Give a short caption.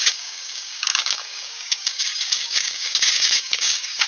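Hand tools and metal parts clinking and clattering during suspension work.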